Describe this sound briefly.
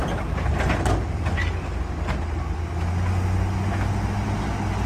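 Heavy diesel engines of dump trucks and a bulldozer running, the drone swelling and easing, with a few knocks.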